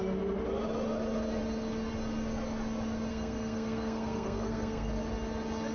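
Soriani & Moser Top Star Tour fairground ride running: a steady machine hum that rises in pitch about half a second in, then holds level. A high hiss joins near the end.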